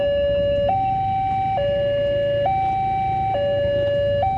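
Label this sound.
level crossing alarm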